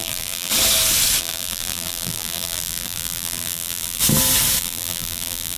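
Ground rawon spice paste sizzling steadily in hot oil in a pan, with a few light knocks of the cooking utensil.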